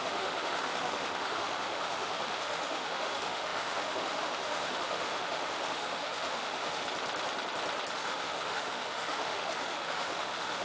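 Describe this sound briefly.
12 HP Briggs and Stratton lawn mower engine idling.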